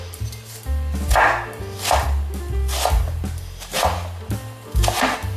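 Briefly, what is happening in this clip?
Kitchen knife dicing eggplant strips into small cubes on a wooden cutting board.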